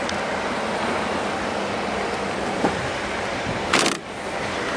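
A single loud slam about four seconds in as the 2013 Kia Sorento's tailgate is shut, preceded by a small click, over steady outdoor background noise.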